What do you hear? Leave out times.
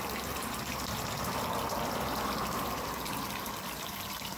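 Water pouring in a steady stream from the tap of a giant samovar fountain, splashing into a teacup-shaped basin full of water.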